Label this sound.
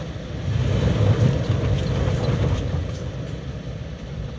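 SUV engine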